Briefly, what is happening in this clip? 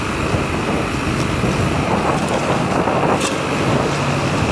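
Vehicle engines running steadily, a continuous rumble with a faint steady whine above it and a few light clicks.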